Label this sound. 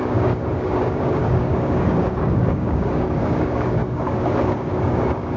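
outboard motor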